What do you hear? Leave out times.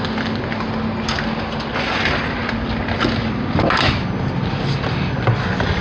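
A door's knob turning and doors opening and closing.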